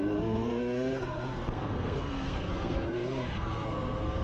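KTM motocross bike's engine being ridden around a dirt track, revving up and dropping back several times as the rider works the throttle through the course.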